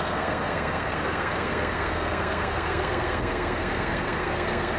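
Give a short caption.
Scania truck diesel engines idling steadily, an even low rumble that does not change in level or pitch.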